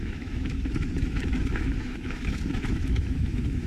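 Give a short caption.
Lapierre mountain bike ridden along a dirt forest singletrack, heard from a camera on the bike: steady tyre and trail noise with chain and frame rattle and a low wind rumble.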